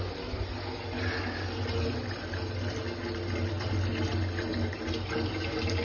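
Kitchen tap running water into an aluminium pot in a steel sink, a steady rush that grows a little louder about five and a half seconds in, with a steady low hum underneath.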